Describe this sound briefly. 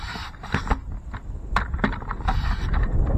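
Close rustling and scraping with many sharp clicks, from gear being handled right at the microphone, over a steady low rumble of wind on the microphone.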